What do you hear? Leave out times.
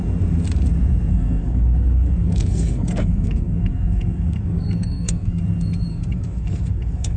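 Low, uneven rumble of motor vehicles running close by, with a few short clicks and knocks.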